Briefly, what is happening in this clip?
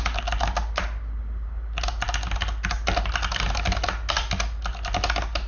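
Typing on a computer keyboard: runs of rapid key clicks broken by short pauses, over a steady low hum.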